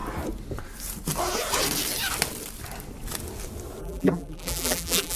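Plastic shrink-wrap film crinkling and rustling as it is pulled off a cardboard box, then a few sharp clicks.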